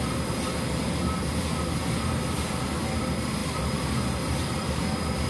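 Commercial drum coffee roaster running steadily with a batch of coffee beans turning in the drum, early in the roast during the drying phase. Steady mechanical noise with a faint high whine above it.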